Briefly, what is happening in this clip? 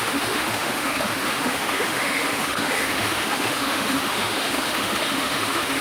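Steady rushing and trickling of a shallow stony river, heard through a camera submerged in the current.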